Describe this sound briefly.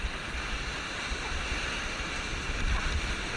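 Whitewater rapids rushing and crashing around an inflatable raft as it runs through big standing waves, with low buffeting on the camera microphone.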